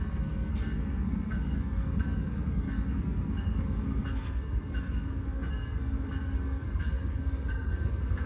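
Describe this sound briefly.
Amtrak GE Genesis P42DC diesel locomotives running at a standstill with a steady low rumble.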